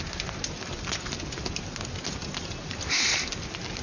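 Campfire crackling, with scattered sharp pops and snaps over a low rumble. About three seconds in there is a short breathy sound.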